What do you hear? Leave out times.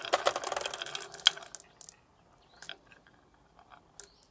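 Many glass marbles rolling and clattering down a wooden wave-shaped marble track, in dense runs of rapid clicks and rattles, and dropping into a clear plastic toy car full of marbles.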